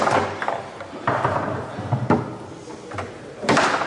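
Leonhart foosball table in play: the ball and the spinning rods knocking and slamming against the players' figures, walls and bumpers. There are about half a dozen sharp knocks, irregularly spaced, the loudest at the very start and near the end.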